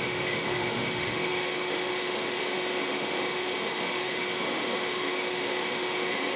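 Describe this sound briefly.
King bandsaw running free, no cut being made, together with the rushing airflow of the vacuum dust extraction hooked to it: a steady whoosh with a constant hum and whine.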